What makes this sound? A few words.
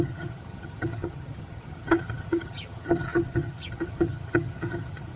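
bird pecking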